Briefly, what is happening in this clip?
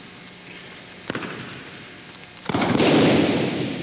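Ukes taking breakfalls on a gym's wrestling mats as they are thrown, each landing a sudden thud that echoes and fades through the gym.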